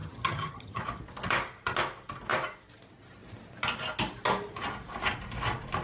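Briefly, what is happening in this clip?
Irregular clicks, taps and light clatter of a screwdriver turning the screws of a desktop PC's CPU cooler, with the tool and parts knocking against the sheet-metal chassis.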